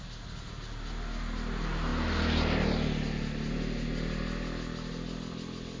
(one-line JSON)
{"title": "竹21鄉道, Guanxi Township - Cicadas and Birds", "date": "2017-09-12 12:28:00", "description": "Cicadas and Birds sound, Traffic sound, Binaural recordings, Sony PCM D100+ Soundman OKM II", "latitude": "24.79", "longitude": "121.12", "altitude": "156", "timezone": "Asia/Taipei"}